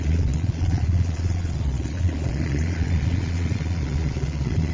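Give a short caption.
Motorcycle engines running low in slow traffic, a steady rumble. A goat bleats briefly.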